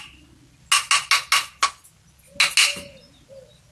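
Two very dry beech kindling sticks knocked together: a knock at the start, a quick run of about six more a second in, then two near the three-second mark. Each is a sharp clack with a clear high ringing note, the sign that the wood is really, really dry.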